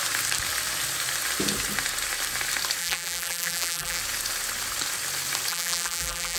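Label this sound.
frying chicken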